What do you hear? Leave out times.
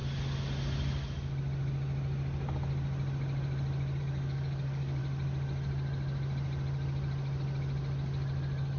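Robinson R44 helicopter in flight, heard from inside the cabin: a loud, steady drone of its piston engine and rotors with one strong constant low hum.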